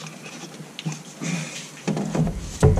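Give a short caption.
Measuring spoons clinking and rattling against a cup as they are washed in denatured alcohol, in scattered clicks and taps.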